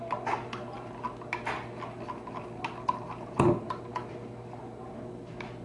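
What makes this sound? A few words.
spoon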